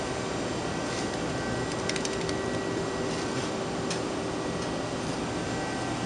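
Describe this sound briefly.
CNC lathe standing powered with its hydraulic pump unit running, a steady hum with a few faint clicks.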